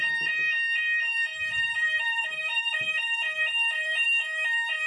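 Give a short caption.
Fire alarm sounders of a Hochiki ESP addressable fire alarm system sounding in alarm after a manual call point test. The sound is a loud, steady pattern of two tones alternating rapidly over a constant high tone, with a few soft handling bumps.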